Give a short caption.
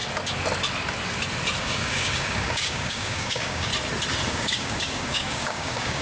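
A metal ladle stirs and scrapes a pan of meat simmering in sauce, with rapid clicking scrapes and sizzling over a steady low rumble.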